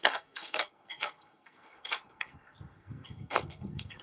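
Cardboard box and clear plastic tray packaging handled and opened by hand: a scatter of sharp clicks and crackles, several in the first second and a few more later, with a low handling rumble near the end.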